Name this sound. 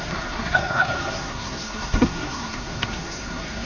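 bird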